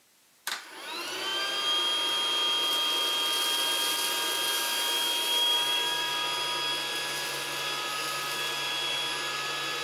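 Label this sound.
toy vacuum cleaner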